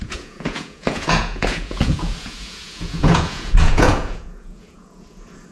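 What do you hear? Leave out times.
Knocks and thuds.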